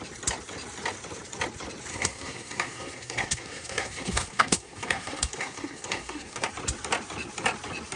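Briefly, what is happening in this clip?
Fairbanks Morse 4 hp Model T vertical engine running, a fast, even clatter of clicks and ticks from its moving parts.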